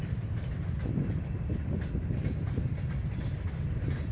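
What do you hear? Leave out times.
Freight train cars, covered hoppers and tank cars, rolling past: a steady low rumble of steel wheels on rail, broken by frequent irregular clicks and clunks.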